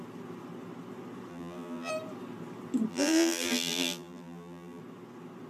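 Domestic cat in a bathtub of water crying out: a short meow about two seconds in, then a loud, harsh, hissing yowl lasting about a second, over a steady low hum. The cat is unhappy at being in the bath.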